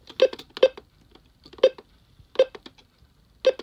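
Buttons on a Midland Alert Works EAR-10 weather radio pressed one at a time, five short sharp presses spaced irregularly, as its menu settings are stepped through.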